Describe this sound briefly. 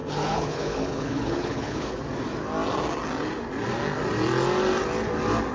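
Truck engine revving hard during a burnout, its pitch rising and falling again and again as the tyres spin and smoke.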